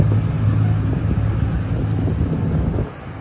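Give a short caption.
A boat engine running with a steady low hum, with wind rumbling on the microphone.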